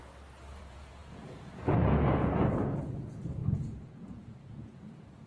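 Rain falling steadily, then a sudden loud thunderclap about two seconds in that rumbles away over the next couple of seconds, with a second loud jolt in the rumble.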